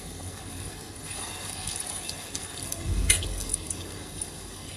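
Mung and chana dal vadas deep-frying in hot oil in a kadhai: a steady sizzle. A low thump with a sharp click comes about three seconds in.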